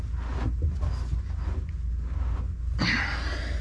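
Hand work on an AMF 82-30 pinsetter's pit front roller and its bearing: a few light knocks and a brief scraping rasp about two and a half seconds in, over a steady low hum.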